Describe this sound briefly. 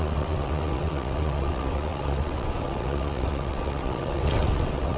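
Bus engine and road noise heard from inside the cabin as it moves along in slow freeway traffic.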